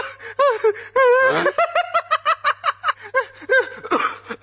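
A man's loud, wavering vocal outbursts in quick pulses, without words, over a faint steady hum.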